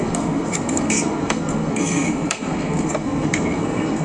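Metal fork and spoon clinking and scraping against a plate, a string of sharp, irregular clicks over a steady background din.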